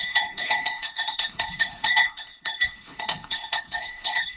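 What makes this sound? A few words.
animal bell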